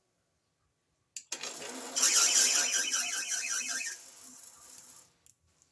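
Metal lathe started with a click about a second in, its spindle running while a threading tool cuts an M10 x 1.0 thread, a harsh hissing cut for about two seconds, then the lathe running down and stopping near the end.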